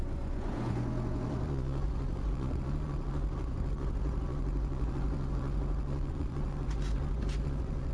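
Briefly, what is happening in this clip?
Narrowboat's diesel engine running under way.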